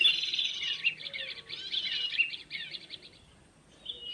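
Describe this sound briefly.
A bird-trapping lure recording of noisy small birds ("suara burung ribut") played from a small handheld speaker.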